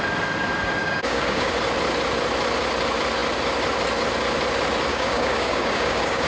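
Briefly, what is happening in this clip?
An engine running steadily at idle, a continuous even hum with no distinct knocks or revs.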